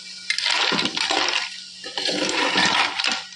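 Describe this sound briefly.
Clams in their shells being stirred in a clay pot with a wooden spatula: shells clinking and scraping against each other and the pot in quick repeated strokes.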